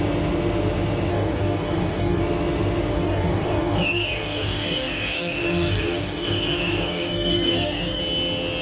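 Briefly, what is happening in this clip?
Felder Hammer A3 31 jointer-planer running while a softwood board is face-jointed over its cutterhead. The cutting comes in three passes, a higher, harsher sound over the steady motor hum.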